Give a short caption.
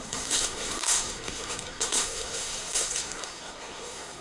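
Soft handling of a shrink-wrapped cardboard trading-card box: rustling and crinkling of the plastic wrap.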